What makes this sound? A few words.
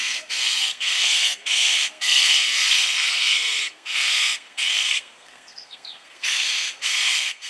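animal calls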